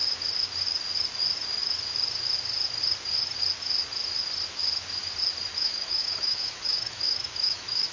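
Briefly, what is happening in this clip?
Cricket chirping steadily in a fast, even run of high-pitched chirps.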